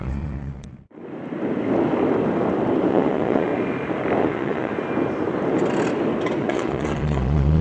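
Light single-engine propeller aircraft's engine drone, which cuts off abruptly about half a second in. It is followed by outdoor noise with wind on the microphone, and a low rumble that grows louder near the end.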